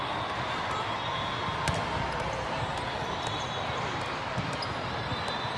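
Steady din of indoor volleyball play in a large hall: many balls thudding and bouncing off hands and courts, with a low murmur of voices and a sharp smack about one and a half seconds in.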